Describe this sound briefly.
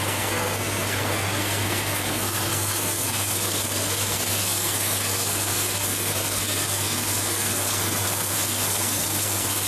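Coconut milk and curry paste sizzling and bubbling in a pan while being stirred, over a steady low hum.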